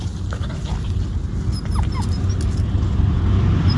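Wind buffeting the phone's microphone in a low, uneven rumble that grows louder near the end, with a few faint, short high chirps about two seconds in.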